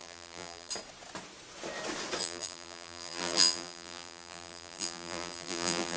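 Two Airedale terriers play-fighting on a giant beanbag: rustling and scuffling with many short clicks and knocks. The loudest knock comes about three and a half seconds in, and the scuffling thickens near the end.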